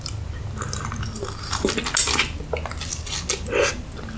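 Close-miked mouth sounds of a person biting into and chewing a hand-held chile relleno, with a series of small irregular clicks and smacks, loudest about two seconds in.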